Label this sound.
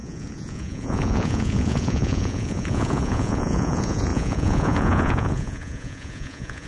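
unicycle tyre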